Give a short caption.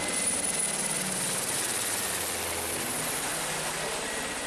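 Army helicopter passing low overhead.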